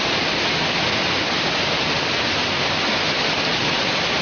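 Rain falling steadily on a wet street: a constant, even hiss.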